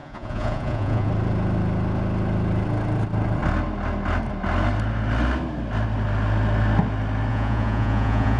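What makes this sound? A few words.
backhoe engine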